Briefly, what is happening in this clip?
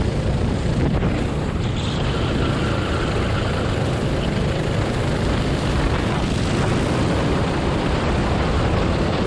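Racing go-kart engine driven at race pace, its revs rising and falling as it accelerates and slows through the corners, with wind noise mixed in.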